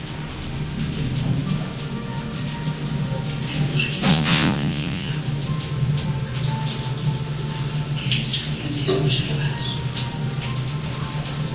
Shower recorded behind the door